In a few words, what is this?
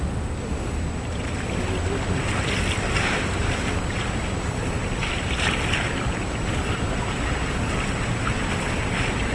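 water lapping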